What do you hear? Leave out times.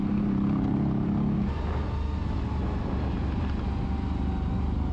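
CF Moto X10 ATV's V-twin engine running under way on a trail ride, its revs rising and falling.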